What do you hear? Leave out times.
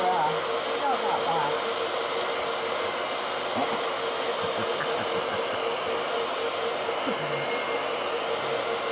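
A hand-held hair dryer running steadily.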